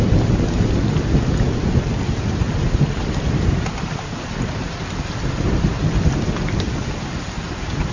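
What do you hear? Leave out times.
Steady rain falling.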